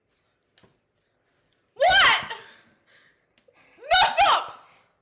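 Girls laughing loudly in two bursts, about two seconds in and again about four seconds in.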